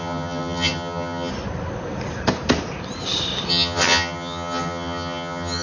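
A few short, high-pitched kitten squeaks over a steady low hum, broken by sharp clicks, the loudest about four seconds in.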